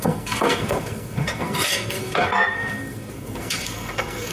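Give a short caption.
Kitchen utensils and dishes clinking and knocking.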